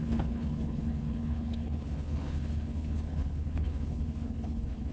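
Steady low hum of the Chevrolet Silverado 2500HD's 6.0-litre V8 idling, heard from inside the closed cab.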